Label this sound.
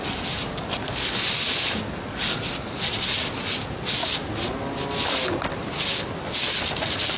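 footsteps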